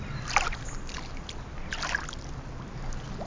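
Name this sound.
water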